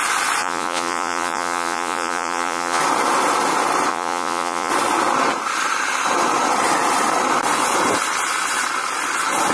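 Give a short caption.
Steady roaring hiss of a running forge, with a few faint knocks.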